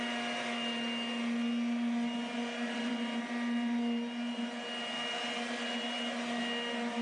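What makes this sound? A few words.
electric sander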